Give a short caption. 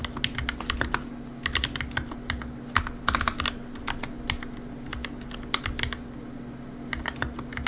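Rapid, continuous typing on an NK65 Entry Edition mechanical keyboard fitted with lubed, filmed Durock L2 linear switches, a dense run of keystrokes with a faint steady hum underneath.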